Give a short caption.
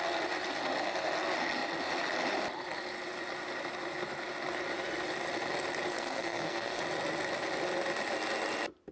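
Vitamix blender motor running at high speed, blending frozen pineapple chunks with coconut cream.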